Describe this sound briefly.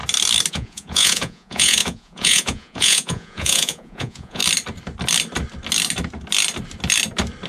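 Hand socket ratchet worked back and forth on the fork leg.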